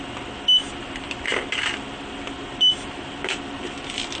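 Barcode scanner beeping twice, a short high beep for each barcode read, each beep followed about two thirds of a second later by a sharp click.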